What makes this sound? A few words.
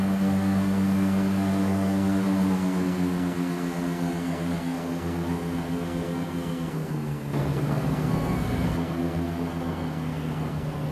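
airboat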